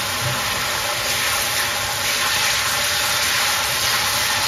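Chopped onion, garlic and chili sizzling steadily in hot oil in a wok as they are stirred.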